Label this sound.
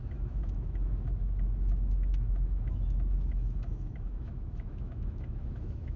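car interior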